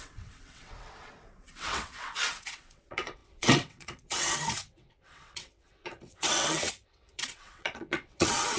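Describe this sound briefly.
Cordless power tool cutting into a fibre-cement floor sheet.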